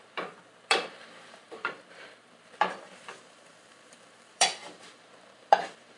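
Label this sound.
stirring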